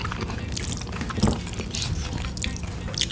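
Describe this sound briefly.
Close-miked eating.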